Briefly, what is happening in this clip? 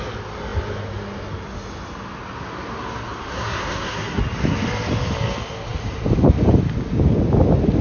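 Steady road traffic.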